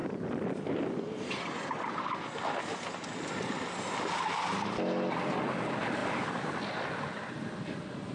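Subaru Impreza's flat-four boxer engine revving hard as the car is driven fast through a tyre slalom, with short tyre squeals. A brief sharp crack about halfway through.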